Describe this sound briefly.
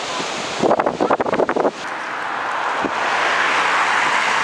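Strong wind buffeting the camera microphone, with sea waves breaking on the shore. The noise changes abruptly several times where the shots change.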